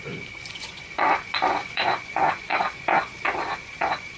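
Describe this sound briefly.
Stone molcajete being emptied into a clay cazuela, the ground tomato and chile salsa scraped and knocked out of it: one knock.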